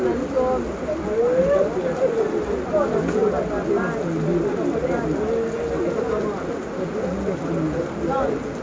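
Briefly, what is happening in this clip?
Heavy rain falling steadily, with indistinct voices talking underneath it.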